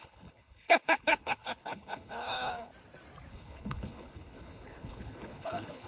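A person laughing in a quick run of about seven short pulses, followed by a brief drawn-out vocal exclamation; after that, only low wind and water noise.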